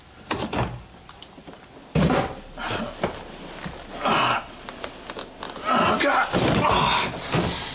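A man squeezing into a low fixed-back racing seat in a Mazda Miata: knocks and thumps of body and feet against the seat shell and door opening, clothing rustling, and grunts of effort. The sharpest knock comes about two seconds in.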